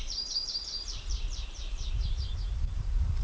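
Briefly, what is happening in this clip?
Songbird singing.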